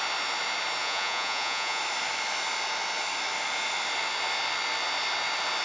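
Electric heat gun running steadily, blowing hot air onto a PLA plastic seam to soften it, with a thin, constant whine over the rush of air.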